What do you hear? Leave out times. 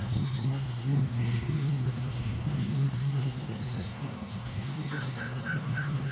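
Steady, high-pitched chorus of summer insects.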